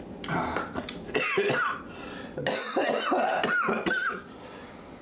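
A man coughing hard in several bouts, the burn of ghost pepper hot sauce catching in his throat.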